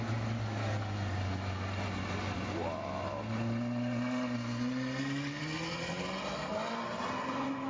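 Ferrari F12berlinetta's V12 engine running at low revs as the car rolls by, then its revs climb steadily from about halfway through as it accelerates away.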